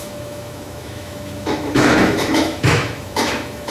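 A few sudden knocks and thumps, the first and loudest about halfway through, with sharper ones a second later and at the end.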